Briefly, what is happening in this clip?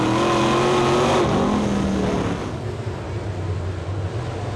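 Dirt late model V8 race cars running around a dirt oval, first as the whole field heard together from trackside.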